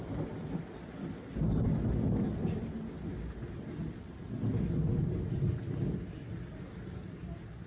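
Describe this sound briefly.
Thunder rolling in three rumbling peals.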